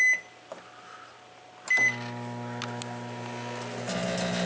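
Rival microwave oven: a keypad beep as a button is pressed, a second short beep about two seconds in, then the oven starts running with a steady electrical hum. Near the end the hum turns louder and harsher with a deeper buzz, the sound of the oven malfunctioning, which the owner reacts to with "That can't be good."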